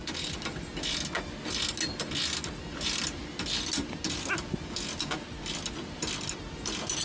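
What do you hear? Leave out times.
Socket wrench ratcheting in irregular runs of clicks, with metal-on-metal clinks, as a rusted, stubborn bolt is worked loose.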